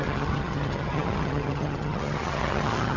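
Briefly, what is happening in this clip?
Car driving through city traffic, heard from inside the cabin: a steady low rumble of engine and road noise.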